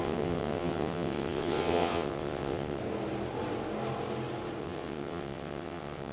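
Dirt late model race cars with GM 604 crate V8 engines running at speed around a dirt oval. The engines swell loudest about one and a half seconds in, then ease off a little toward the end.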